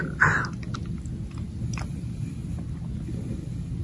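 A person drinking a thick shake from a plastic shaker bottle: a short laugh right at the start, then faint sipping and swallowing with a few soft mouth clicks.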